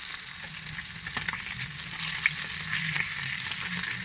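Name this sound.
frying fish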